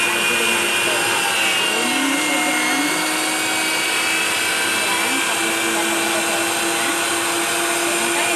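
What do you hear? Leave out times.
Panasonic electric meat grinder running under load with a steady hum, grinding food that is pushed down through its feed tray.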